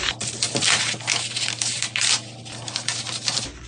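Paper pattern rustling and crinkling as hands fold a dart closed and press the fold flat, in a few irregular crackles, loudest about a second in.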